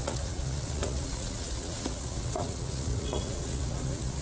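Wooden spatula stirring and scraping chopped vegetables around a nonstick wok while they sizzle. There are several short scrapes against the pan over a steady low rumble.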